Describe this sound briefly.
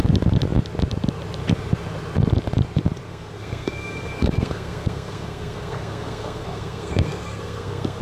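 A double-decker bus on the move, heard from inside: the engine runs steadily under frequent knocks and rattles, with voices in the background.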